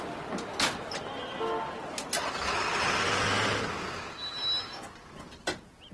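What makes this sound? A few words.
truck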